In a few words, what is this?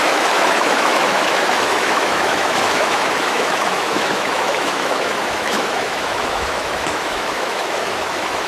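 running water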